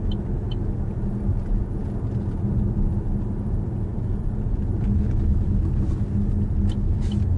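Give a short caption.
Steady low road and tyre rumble inside the cabin of a 2023 Opel Grandland GSe plug-in hybrid driving through town at low speed.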